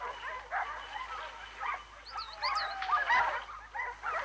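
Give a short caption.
A pack of hunting dogs barking and yelping excitedly, many voices overlapping at once.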